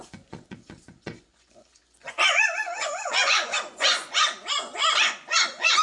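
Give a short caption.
Three-week-old Cane Corso puppies barking and growling in high-pitched yaps around a shared food pan.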